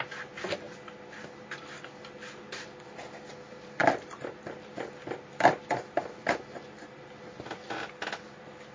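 Broad flat brush stroking and dabbing watercolour onto wet paper: a string of short scratchy swishes, with two louder knocks of the brush about four and five and a half seconds in.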